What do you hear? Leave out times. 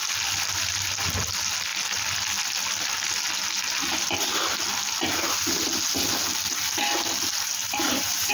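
Sambal chili paste with hard-boiled eggs sizzling in a metal wok, with a metal spatula scraping and knocking against the wok as it is stirred.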